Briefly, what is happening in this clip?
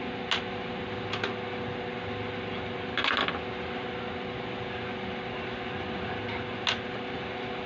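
Steady electrical hum from the workbench, with a few light clicks and taps as a thermal-paste tin and small heatsink parts are handled.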